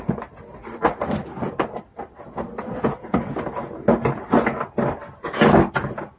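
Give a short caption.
Cardboard box of a ring light being handled and opened by hand.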